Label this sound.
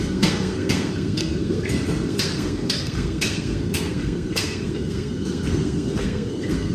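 metal strikes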